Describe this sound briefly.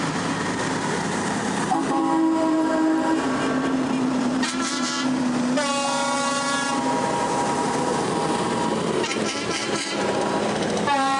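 Heavy diesel trucks driving past one after another, engines running, with loud multi-note air horns blasted again and again.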